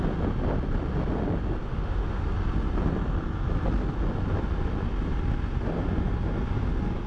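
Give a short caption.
Steady wind rush over the microphone of a Honda XRE300 motorcycle at highway speed, with its single-cylinder engine running underneath.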